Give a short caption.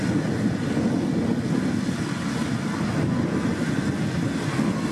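McCormick MC135 tractor's six-cylinder diesel engine running steadily under load as it pulls a cultivator through stubble, with a faint high whine over the engine note.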